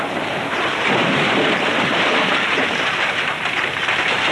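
A steady rushing, rattling noise of gravel and stone being tipped out in bulk, swelling about a second in.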